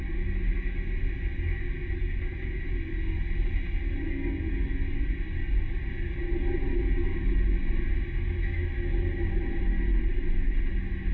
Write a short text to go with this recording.
tram pole at an abandoned terminus. recorded with contact mic.